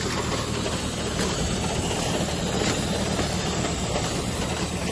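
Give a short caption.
Small motorized inter-row weeding machine running steadily as its tines work the soil between seedlings, with a constant low hum.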